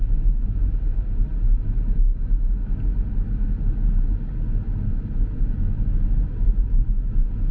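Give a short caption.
Car driving through city streets.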